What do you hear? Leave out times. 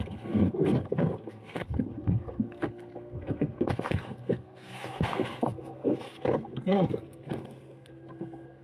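Irregular knocks and bumps from a phone being handled and set down against tackle on a small fishing boat during a fight with a hooked fish.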